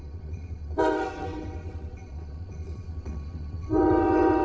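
Diesel locomotive's multi-note air horn sounding a short blast about a second in, then a long blast starting near the end. This is the short-then-long close of a crossing signal. Under it runs the steady low rumble of the locomotive.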